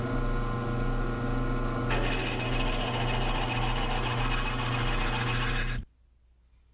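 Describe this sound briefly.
Drill press running with a 25/64 in. twist bit, finish-sizing a bolt hole in a cast radiator tank for a thin-wall KEENSERT thread insert.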